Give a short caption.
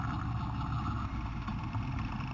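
Honda Transalp motorcycle V-twin engine running under way.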